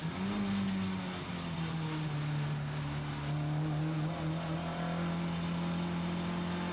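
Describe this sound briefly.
Race car engine heard from inside the cockpit, held at high revs with its pitch rising and falling through the bends.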